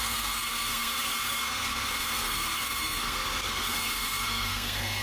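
Small electric motor driving the threaded spindle of a homemade snow plow on an RC monster truck, a steady whirring hiss with a thin whine that shifts in pitch about four and a half seconds in.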